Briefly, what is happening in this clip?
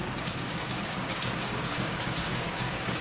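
Steam-driven line shaft, flat belts and a belt-driven lathe running together, a steady rhythmic clatter.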